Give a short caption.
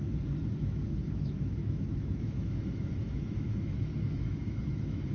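Airliner cabin noise in flight: a steady, loud low rumble of the engines and rushing air, with a faint steady high whine over it.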